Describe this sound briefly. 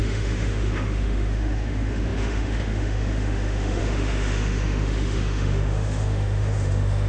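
New Holland Kobelco mini excavator's diesel engine running at a steady pitch, with scattered light clicks over it.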